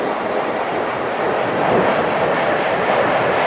Soundscapes > Other
Windchimes and a passing commercial jet recorded from my condo's deck. Audio was then "doctored" in AVS Audio editor with echo and flanging ("chaos setting") effects. The result has an "outer space" sci-fi sound. It also sounds like something early Pink Floyd would do.